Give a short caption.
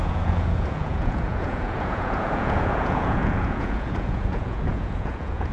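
Road traffic noise.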